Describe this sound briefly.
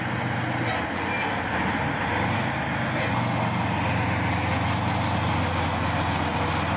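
T-72M4 CZ tank's Perkins CV12 diesel engine running under load as the tank manoeuvres. The engine note holds steady for long stretches and shifts up and down several times, with a few sharp knocks.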